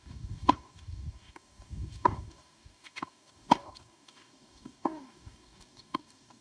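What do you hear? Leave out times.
Tennis ball struck by rackets and bouncing on the court during a rally.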